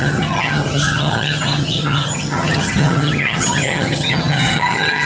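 Birds chirping and calling in quick short notes, with a single low thump about three seconds in.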